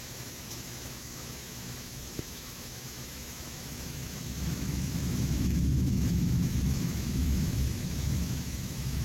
Soundscapes > Nature
STORM-Samsung Galaxy Smartphone, MCU Distant Rainshower, Thunder Rumbles Nicholas Judy TDC
A distant rainshower and loud thunder rumbles.